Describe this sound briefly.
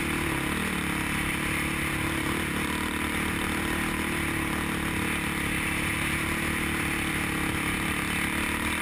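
ATV engine running steadily under throttle while riding across sand.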